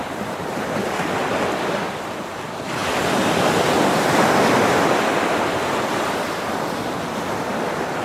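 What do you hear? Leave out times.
Small waves breaking and washing up a sandy beach.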